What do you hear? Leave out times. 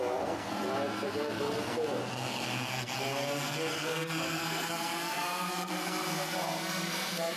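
A pack of Yamaha cadet-class two-stroke racing kart engines running past together, many overlapping engine notes rising and falling in pitch as the karts accelerate and lift.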